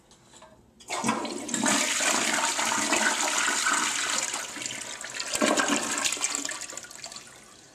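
A 2000s toilet flushing: the rush of water starts abruptly about half a second in and swirls loudly through the bowl, surges once more about three-quarters of the way through, then tapers off near the end as the bowl drains.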